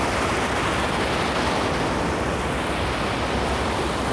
西子灣海水浴場, Kaohsiung County - Beach
Sound of the waves, Beach
Zoom H2n MS+XY
Kaohsiung City, Taiwan, 22 November 2016, ~15:00